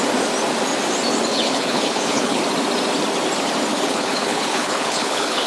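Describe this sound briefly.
Forest ambience recording.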